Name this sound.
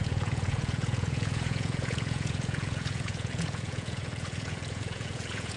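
water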